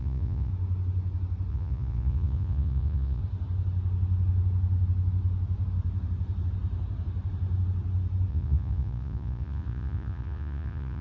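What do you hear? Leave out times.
Steady low rumble of a stopped Union Pacific gravel train's diesel locomotive idling.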